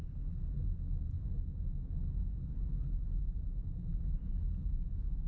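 Steady low rumble of a car driving along a road, engine and road noise heard from inside the cabin.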